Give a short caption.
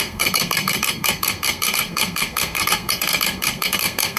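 Telegraph key and sounder clicking fast as a train-delay telegram is sent by hand in Morse code. The stream of clicks runs on steadily.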